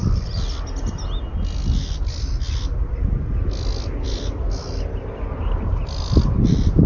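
Birds calling outdoors in short, repeated high chirps, over a low rumble that swells near the end.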